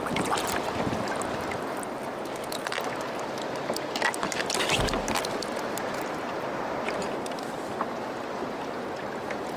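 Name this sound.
water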